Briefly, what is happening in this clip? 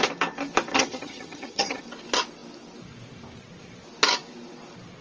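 Steel spatula stirring and scraping a dry mix of peanuts, roasted gram, coconut slices and red chillies in a stainless steel kadai, with quick clinks of metal on metal.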